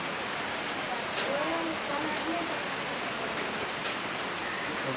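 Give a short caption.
Steady rain falling: an even hiss, with a few sharper ticks of drops striking close by.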